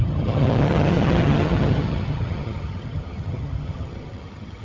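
Surf breaking and washing up a sandy beach: one wave swells to its loudest about a second in and then eases off into a lower wash, with some wind on the microphone.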